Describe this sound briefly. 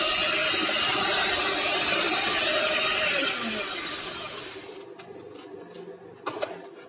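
Electric hand mixer running on low speed, its beaters churning cake batter in a plastic bowl.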